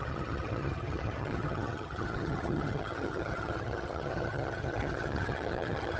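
Motorcycle engine running steadily while riding on a dirt track, with two sharp knocks in the last couple of seconds.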